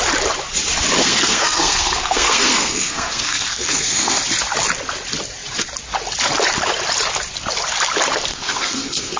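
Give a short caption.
Water splashing and trickling, with wet rubbing, as a soapy motorcycle is scrubbed by hand in shallow pond water.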